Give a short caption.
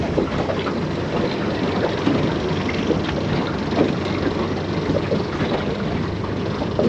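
Water lapping and splashing against the hull of a small drifting boat, a steady wash of small splashes, with wind on the microphone.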